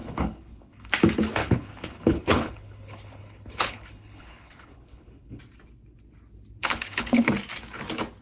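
A Lenovo computer keyboard and other desk items being handled and set into a cardboard box: bunches of plastic clacks, key rattles and knocks against cardboard, in two busy spells with a single knock between them.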